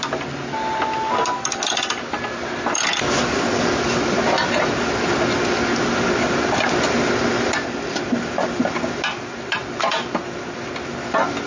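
Socket ratchet wrench clicking in quick runs as a gas-tank bolt is turned out, then scattered clicks and knocks as the plastic fuel tank and carburetor are handled.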